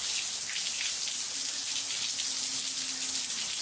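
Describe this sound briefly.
Steady rain falling on roof tiles: a dense, even hiss with individual drops standing out.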